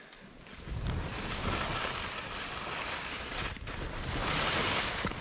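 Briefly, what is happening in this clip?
Skis scraping and chattering over crunchy, chopped-up snow, a steady rough hiss.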